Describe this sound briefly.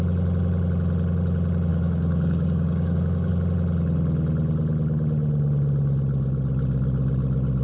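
2008 Ford Mustang GT's 4.6-litre V8 cold-starting through a Pypes Pype Bomb cat-back exhaust: it catches at once and settles into a loud, steady fast idle.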